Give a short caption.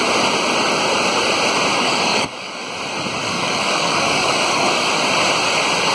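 Steady rush of a muddy river in monsoon spate pouring over boulders below a waterfall.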